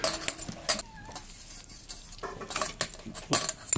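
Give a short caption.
A bare hand mixing and squeezing sliced onions, tomato and green chilli in a steel bowl: soft squishing with scattered light clinks against the metal.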